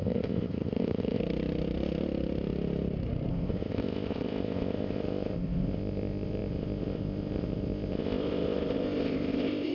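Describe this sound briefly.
Dirt bike engine running hard on a trail ride, its pitch climbing and dropping again and again as the throttle opens and closes.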